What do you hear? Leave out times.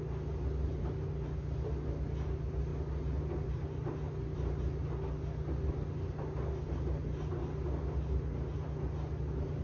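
LG washing machine running mid-cycle: a steady low rumble with an even motor hum that holds unchanged throughout.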